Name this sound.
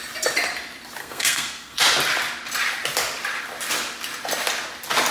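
spoon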